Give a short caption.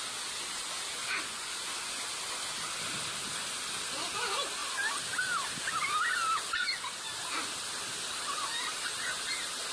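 Waterfall: a steady, even rush of falling water.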